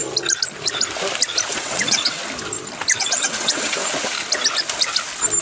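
Many short, high-pitched squeaky chirps and squeals in quick runs, from a spotted hyena and African wild dog pack excited around prey in shallow water.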